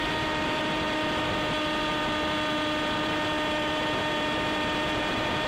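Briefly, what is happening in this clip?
RC model airplane's motor running steadily at high throttle, heard loud and close from the onboard camera.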